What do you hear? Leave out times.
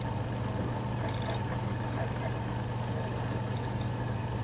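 Crickets chirping in a steady, fast, even pulse, with a low steady hum beneath.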